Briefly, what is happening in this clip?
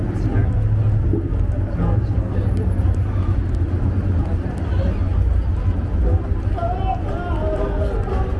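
Busy downtown street ambience: a steady low rumble of road traffic, with faint snatches of passers-by talking.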